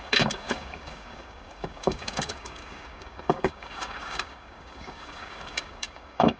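A T-handled metal digging tool jabbing and scraping into rocky soil among stones to loosen dogbane roots: scattered knocks and scrapes, the loudest a sharp knock near the end.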